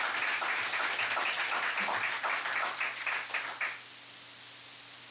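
Small audience applauding with hand claps, dying away about four seconds in.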